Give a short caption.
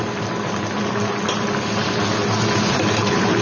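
Drumstick and onion curry bubbling in an open aluminium pressure cooker while a steel spoon stirs it, with a few light clicks of the spoon on the pot.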